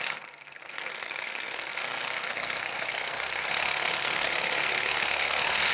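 Model engine kit being spun up to very high speed: a dense mechanical whirring clatter that grows steadily louder, after a couple of short knocks as it starts.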